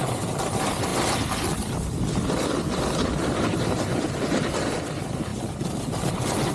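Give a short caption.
Wind rushing over the action camera's microphone while a snowboard slides over groomed snow: a steady, loud rushing noise with a low rumble.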